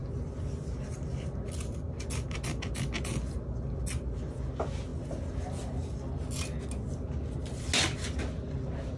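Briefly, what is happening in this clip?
Scissors snipping through a cast's cotton padding, mixed with the rustle of the padding being pulled apart.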